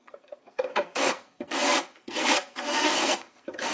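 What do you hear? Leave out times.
Vegetables rubbed back and forth over the blade of a plastic julienne slicer, a loud rasping stroke with each pass.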